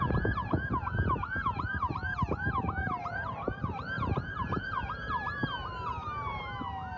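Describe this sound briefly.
Several vehicle sirens sounding at once.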